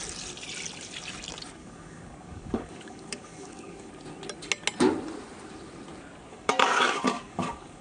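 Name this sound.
water pouring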